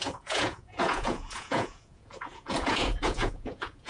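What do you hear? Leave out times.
Irregular plastic and metal knocks and clunks as a 2010 Nissan Maxima's radiator cooling fan assembly is worked down into place in the engine bay.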